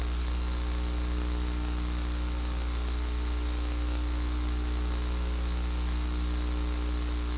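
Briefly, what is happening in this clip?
Steady electrical mains hum with hiss, raised by boosting the volume of a recording made on a camcorder with failing batteries.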